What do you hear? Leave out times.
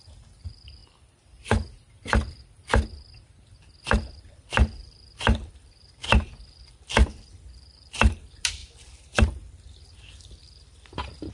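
A cleaver slicing star fruit on a wooden chopping block, each cut ending in a sharp knock on the wood.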